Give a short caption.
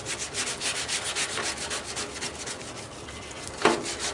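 Hand-held brush scrubbing a rusty spot on a sheet-metal stove drawer in fast back-and-forth strokes, knocking off rust stain loosened by naval jelly while it is still wet.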